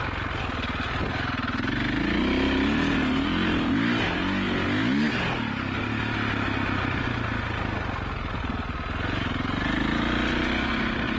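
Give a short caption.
KTM 525 EXC dirt bike's single-cylinder four-stroke engine under way, its revs rising and falling again and again as the throttle is worked.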